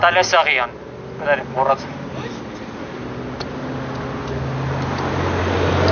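Low, steady engine hum of road traffic that grows steadily louder over the last few seconds, after a couple of short spoken phrases near the start.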